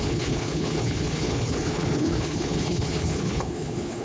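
Steady low hum and hiss of kitchen room tone, with one faint knock about three seconds in. The high hiss drops away abruptly near the end.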